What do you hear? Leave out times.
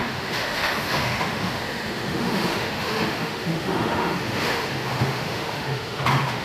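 Canister vacuum cleaner running steadily, its suction rushing.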